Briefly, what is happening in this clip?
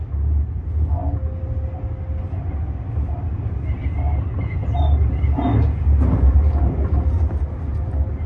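Tobu 50000-series electric train running at speed, heard from inside the driver's cab: a steady low rumble of wheels and traction motors.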